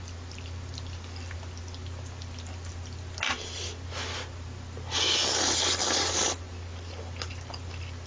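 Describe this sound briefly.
Close-up eating sounds: slurping of glass noodles and spicy stir-fried gopchang, with chewing and a few sharp clicks.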